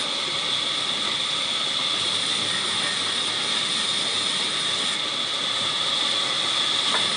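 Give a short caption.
Sawmill band saw running and ripping teak planks, a steady high-pitched whine over the rasp of the blade through the wood.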